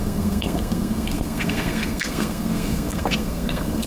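Close-miked mouth sounds of drinking water from a glass: scattered small wet clicks, one sharper about two seconds in, over a steady low hum.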